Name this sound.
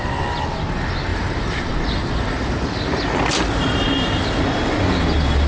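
traffic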